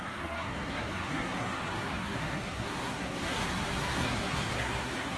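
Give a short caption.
Sea surf breaking on a sandy beach.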